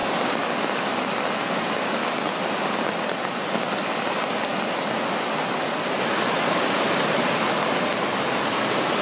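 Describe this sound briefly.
Floodwater rushing.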